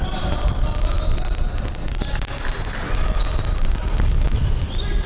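Basketball game on a hardwood gym court: a ball bouncing in repeated sharp thuds, sneakers squeaking in short high chirps, and a few shouts from players, over a steady low rumble of the hall.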